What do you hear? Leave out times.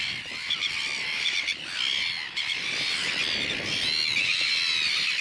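A large flock of red-billed gulls calling constantly, many harsh squawking calls overlapping at once.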